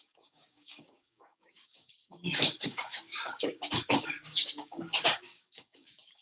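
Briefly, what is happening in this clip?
Two wrestlers hand-fighting on a mat.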